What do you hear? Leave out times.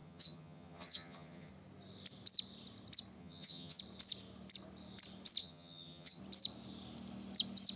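Brown-throated sunbird calling.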